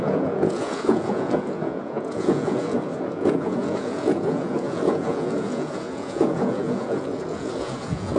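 Fireworks bursting, slowed to half speed: a continuous dense rumble and crackle from many shells, with a sharp bang right at the start and further bangs every second or so.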